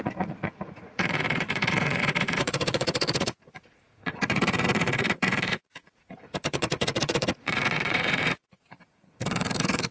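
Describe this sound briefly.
Small hammer tapping a brass strip into shape against the steel tang and a vise-mounted steel block while forming a knife habaki, mixed with scraping of metal on metal. It comes in short bursts that cut in and out abruptly.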